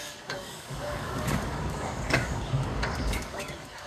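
A bungee trampoline in use as a rider bounces: a handful of sharp, irregular clicks and knocks, with faint voices and a low rumble in the background.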